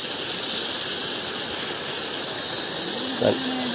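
Water gushing from two pipe outlets of a well pump's Y-joined discharge line and splashing onto the ground, a steady rush.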